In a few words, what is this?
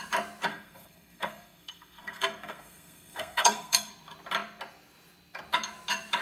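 wrench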